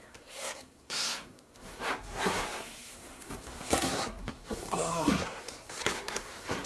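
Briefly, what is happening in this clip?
A large cardboard box being opened and its packaging handled: irregular scraping, rustling and knocks of cardboard flaps and foam inserts.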